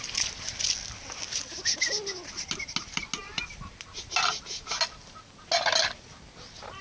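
Light clinks and scrapes of a utensil against a cooking pan, with two louder clatters about four and five and a half seconds in. Chickens cluck now and then.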